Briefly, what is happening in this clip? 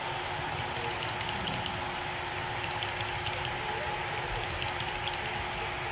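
Athearn HO-scale tank cars rolling along model track, their small metal wheels clicking irregularly over the rail joints, over a steady hum.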